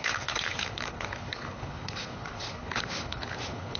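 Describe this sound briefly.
Aerosol spray-paint can hissing in several short bursts.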